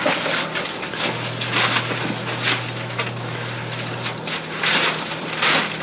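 Gift wrapping paper rustling and crinkling in irregular short bursts as it is pulled off a cardboard box, worked carefully rather than torn.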